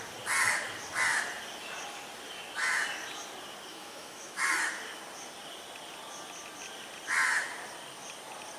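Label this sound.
crow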